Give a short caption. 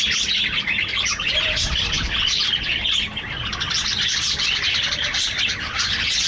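A flock of budgerigars chattering.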